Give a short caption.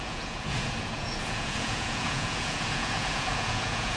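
Empty autorack freight cars rolling past.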